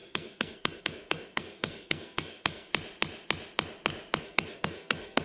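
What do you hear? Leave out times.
A mallet striking the yoke of a tractor PTO shaft's universal joint while the new spider is fitted, knocking its bearing cups into place.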